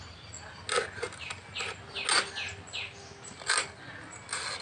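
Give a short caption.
Scattered sharp clicks and cracks as rohu fish is cut on a boti, a curved blade set in a wooden foot-board.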